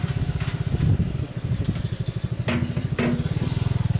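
Motorcycle engine running while the bike is ridden, a steady fast low pulse that briefly eases about one and a half seconds in.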